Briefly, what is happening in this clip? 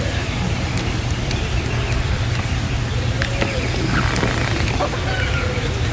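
Rural outdoor ambience: a steady low rumble with faint bird calls and faint distant voices.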